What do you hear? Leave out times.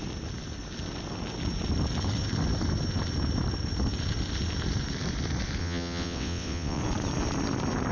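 Wind rushing over the microphone mixed with tyre rumble from a Gotway MSuper3 electric unicycle rolling at speed along a gravel path, swelling and easing in loudness, with a thin steady high whine throughout.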